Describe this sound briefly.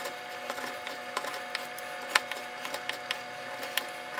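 Pocket-knife blade clicking and tapping against a plastic cutting board as chicken breast is sliced into thin strips, in scattered irregular taps.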